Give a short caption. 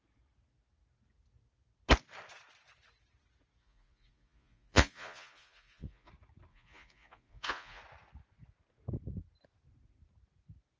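Rifle shots fired at distant steel targets.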